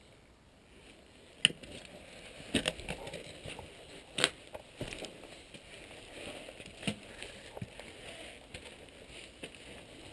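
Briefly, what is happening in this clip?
Footsteps scuffing and crunching on gritty stone steps and rubble.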